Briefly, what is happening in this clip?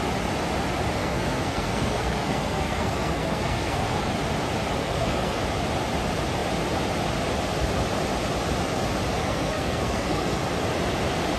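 Steady rushing of water, an even hiss with no breaks.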